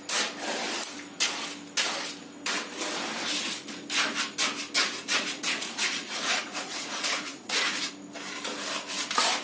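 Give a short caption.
A steady rushing noise that slowly fades as wet concrete pours from a mixer chute.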